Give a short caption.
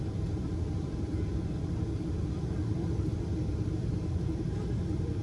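Steady rumble of engine and airflow noise inside a Boeing 777 airliner's passenger cabin.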